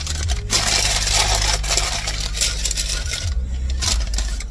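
Rustling and scraping handling noises with scattered clicks over a steady low rumble inside a car cabin.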